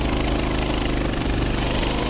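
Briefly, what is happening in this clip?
Coleman CT200U mini bike's 196cc single-cylinder four-stroke engine running while it is ridden.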